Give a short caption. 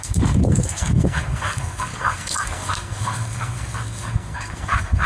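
Dogs playing.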